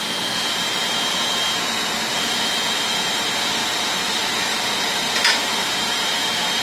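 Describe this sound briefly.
Anycubic Mega-S 3D printer loading filament: the extruder stepper motor whines at a steady high pitch as it feeds, over a steady hiss.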